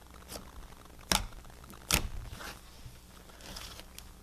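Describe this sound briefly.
Thick cloud-dough slime being stretched, pulled apart and squeezed by hand.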